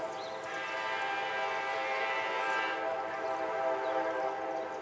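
Nathan K5LA five-chime air horn on a Norfolk Southern F9A diesel locomotive, sounding a long held chord that fades near the end.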